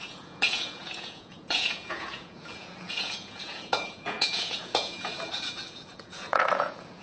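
Perforated metal skimmer scraping and clinking against a metal kadhai in a series of separate strokes while scooping out roasted fox nuts (makhana).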